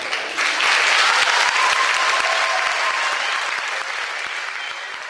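Audience applauding, the clapping slowly dying away and then cutting off suddenly near the end.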